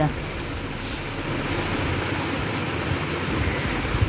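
Marinated chicken pieces sizzling as they fry in oil in a nonstick pan: a steady, even hiss.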